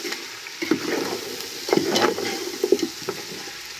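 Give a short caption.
Metal ladle scraping and stirring in a steel pot of meat frying over a wood fire.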